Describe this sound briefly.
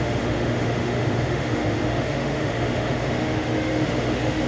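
Metal lathe running with a steady motor and gear-drive hum.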